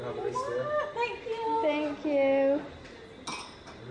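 A woman's voice vocalizing in drawn-out, sliding tones, then a single short, sharp clink near the end.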